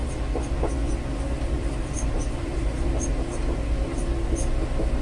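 Whiteboard marker writing on a whiteboard: faint, short squeaks and scratches with each stroke of the letters, over a low steady hum.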